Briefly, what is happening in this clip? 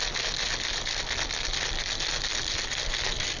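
Ice cubes rattling hard inside a two-piece cocktail shaker, a tin capped with a mixing glass, as a creamy drink is shaken vigorously to make it frothy.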